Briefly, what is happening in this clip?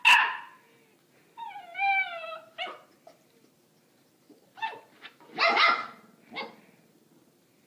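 Dog barking: three loud, quick barks.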